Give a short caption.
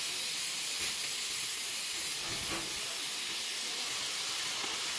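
Oxy-fuel cutting torch on a portable gas-cutting machine hissing steadily as it burns through thick steel plate.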